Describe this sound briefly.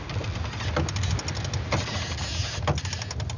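Mechanical clicking and knocking over a steady low rumble.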